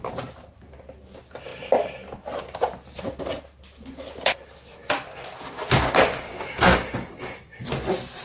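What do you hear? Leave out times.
Plastic laptop case clicking, creaking and snapping as its two halves are forced apart by hand, with stretches of scraping as a plastic card is worked along the seam. The sharp clicks come irregularly throughout.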